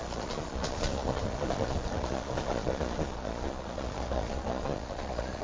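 Passenger train running along the track, heard from on board: a steady rumble with the wheels clattering over the rail joints, and a couple of sharper knocks about half a second in.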